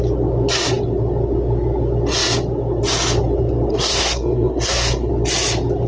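Aerosol can of non-stick cooking spray giving about six short hissing sprays, a fraction of a second each, as a baking pan is greased.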